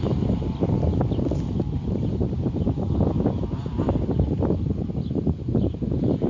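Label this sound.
dirt bike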